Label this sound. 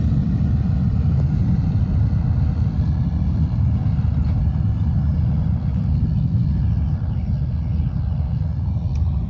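tractor engine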